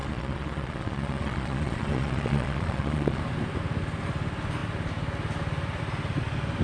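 A motor vehicle running with a steady low rumble, louder and rougher near the end.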